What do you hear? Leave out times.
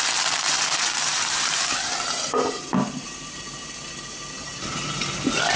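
Small ground-meat hamburg steak patties sizzling in oil in an electric skillet.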